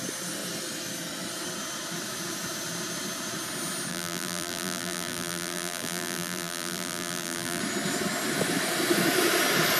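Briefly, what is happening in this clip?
Model jet's P160SE miniature gas turbine running at idle on the ground with a steady high whine and rush.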